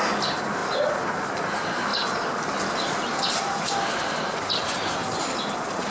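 Short, high bird chirps scattered about once a second over a steady outdoor hiss, with a few faint clicks.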